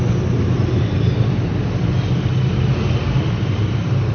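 Steady low background hum, even throughout, with no distinct clicks or events.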